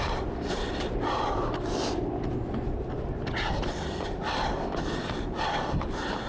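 Heavy breathing of a person running: loud, hissy breaths in and out, roughly one a second.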